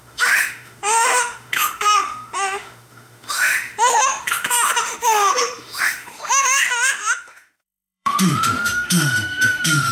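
A baby laughing hard in a long run of short bursts for about eight seconds. It stops abruptly, and after a brief gap a man's mouth makes repeated low beatbox-like beats.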